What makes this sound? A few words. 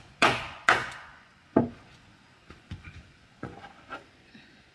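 hammer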